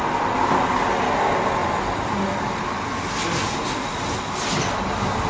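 Steady room noise with a few faint clicks and knocks, and a thin high whine that starts about halfway through.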